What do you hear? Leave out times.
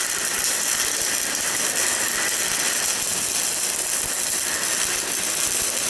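Stick welding (shielded metal arc) running a vertical bead on steel plate.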